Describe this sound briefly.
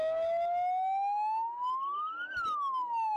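Siren wailing loudly.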